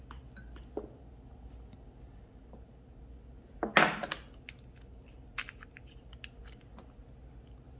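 Small plastic pot of tiny crystal rhinestones and a glue tube being handled on a nail mat: faint scattered clicks, with one louder brief clatter about four seconds in as the pot is set down.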